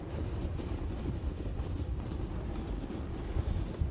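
Wind buffeting the microphone over the steady hiss and rumble of a moving dog sled gliding over snow.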